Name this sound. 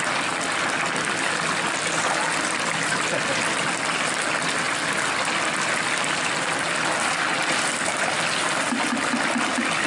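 deep fryer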